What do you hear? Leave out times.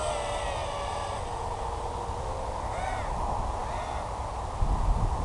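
FPV racing quadcopter's motors and propellers whining in flight, the pitch drifting with throttle.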